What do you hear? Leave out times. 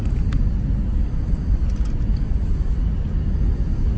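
The hand pump on a liquid-fuel camping stove's fuel bottle being pumped to pressurise the bottle.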